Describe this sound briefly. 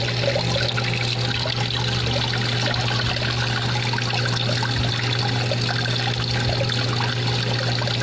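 Aquarium air line bubbling and trickling steadily in a goldfish tank, over a low steady hum.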